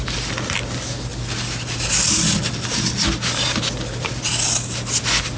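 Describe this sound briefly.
Snap-off utility knife blade scraping and shaving curls off a dried block of baking soda, chalk and calcium carbonate, in a long run of short strokes at an uneven pace.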